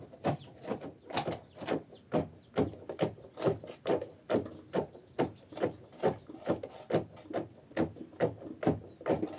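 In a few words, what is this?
wood scraping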